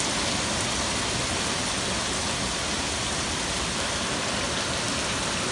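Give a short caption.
Heavy rain falling in a steady downpour, an even hiss with no breaks or thunderclaps.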